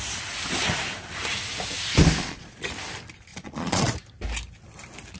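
A large cardboard shipping box being handled: about two seconds of scraping and rustling cardboard, then a heavy thump a little after two seconds in as it is set down, followed by a few lighter knocks.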